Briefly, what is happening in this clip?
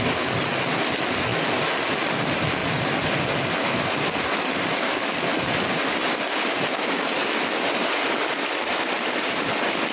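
Heavy rain falling steadily, a loud, dense hiss of drops hitting the plastic tarpaulin shelter and splashing onto waterlogged ground.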